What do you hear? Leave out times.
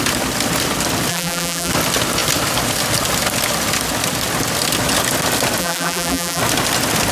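Wood fire crackling: many small sharp pops and snaps, scattered irregularly over a soft steady hiss.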